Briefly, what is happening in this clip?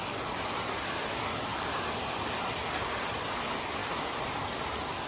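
Heavy monsoon rain pouring steadily, a dense, even hiss of downpour on paving and rooftops.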